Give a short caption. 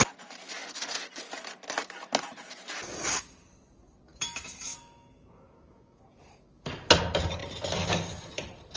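A chimney-sweep brush on a rod scraping and rattling inside a metal chimney flue as it is worked down and up to clear creosote.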